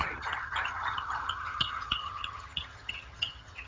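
Audience applauding: dense clapping that thins over about three seconds into a few scattered claps.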